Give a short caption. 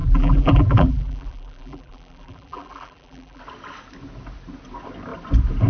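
Water splashing and sloshing against the hull of a rowing shell, with scattered knocks and bumps as the boat is handled in shallow water.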